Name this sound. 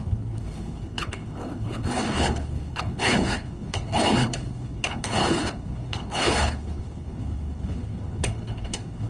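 file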